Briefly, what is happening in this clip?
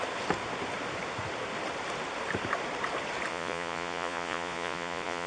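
Shallow river running over rocks, a steady rush of water, with a handful of short sharp splashes from a hooked fish thrashing at the surface.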